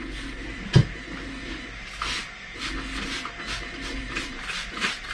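Hand trigger spray bottle squirting liquid rigidizer into the ceramic-wool lining of a forge: a run of short hissing squirts, about three a second. A single sharp click comes about half a second in.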